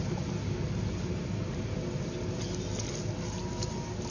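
Steady low outdoor rumble, with dry leaves crackling in short ticks in the second half as a young long-tailed macaque scampers across them.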